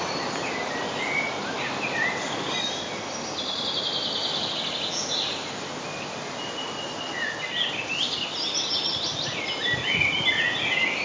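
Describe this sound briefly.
Woodland birdsong: several songbirds singing varied chirps.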